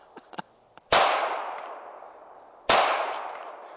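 Two pistol shots a little under two seconds apart, each a sharp crack trailing off in a long echo.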